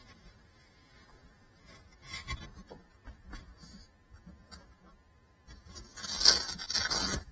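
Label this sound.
handling noise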